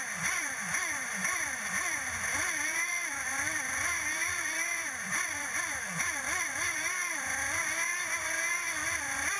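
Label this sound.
RC boat engine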